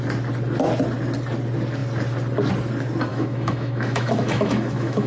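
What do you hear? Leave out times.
Knife slicing a zucchini on a wooden cutting board.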